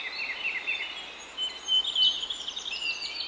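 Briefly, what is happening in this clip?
Small songbirds singing.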